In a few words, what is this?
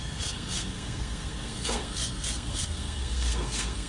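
soldering iron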